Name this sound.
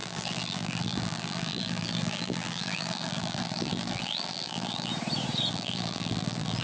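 birds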